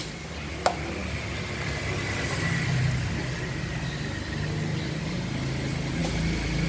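Low, steady rumble of a running motor, with one sharp metallic click about a second in, like the ladle knocking the aluminium pot.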